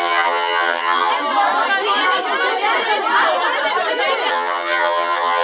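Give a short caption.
A group of women all talking and shouting over one another at once, an excited squabble.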